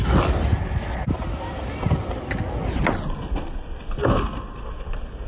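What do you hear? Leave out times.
Skateboard wheels rolling on concrete, broken by repeated sharp clacks of the board striking the ground and the rail.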